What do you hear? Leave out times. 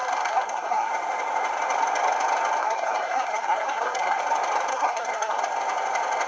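Class 37 model locomotive's DCC sound decoder playing a recorded English Electric diesel engine through its small under-fan speaker: the engine idles with a rattling clatter.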